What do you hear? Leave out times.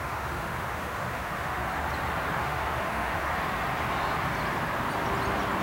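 Steady outdoor garden ambience: a constant even rush.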